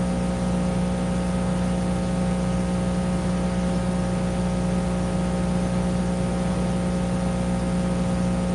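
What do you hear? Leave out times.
Steady electrical mains hum, a low, unchanging buzz with no other sound over it.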